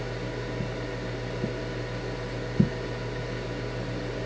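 Steady background hum and hiss, unchanging throughout, with a few faint ticks and a single soft knock about two and a half seconds in as floured chicken drumsticks are handled on a silicone mat.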